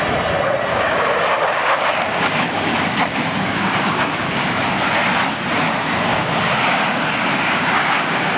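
Jet engines of a formation of F-16 fighter jets flying past overhead: a loud, steady jet noise.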